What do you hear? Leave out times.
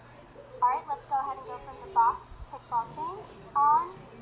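Speech: a girl's voice calling out, in short bursts, most likely dance counts, over a faint steady low hum.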